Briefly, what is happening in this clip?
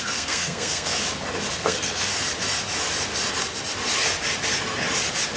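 Cloth applicator pad wiping oil-based finish onto bare cherry and maple, a steady scrubbing rub of cloth on wood in repeated short strokes.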